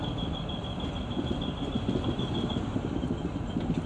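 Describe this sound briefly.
Train of passenger coaches rolling round a curve.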